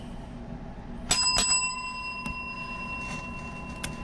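A small bell struck twice in quick succession about a second in, then ringing on with a clear tone that slowly fades: the bell signalling the start of the bout.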